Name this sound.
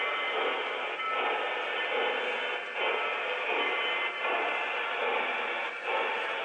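model train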